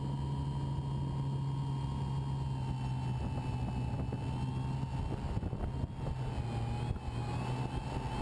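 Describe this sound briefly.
Quadcopter's electric motors and propellers droning loud and close, heard through the onboard camera, at a steady pitch.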